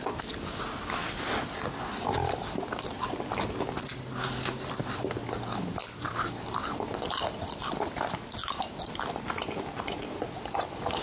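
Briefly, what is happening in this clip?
Cotton candy being eaten up close: many irregular wet mouth clicks and smacks as mouthfuls of the floss are bitten and chewed, with soft handling of the fluffy candy between bites.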